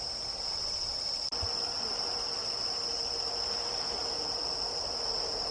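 A steady, high-pitched chorus of night insects trilling without a break, dipping out for an instant just under one and a half seconds in.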